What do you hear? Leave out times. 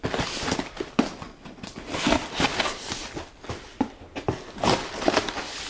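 Packing tape on a cardboard box being slit open with the edge of a small CRKT axe: irregular scraping strokes of the blade along the tape seam, crackling tape and knocks of the box being held and turned.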